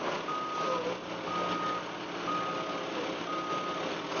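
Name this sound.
excavator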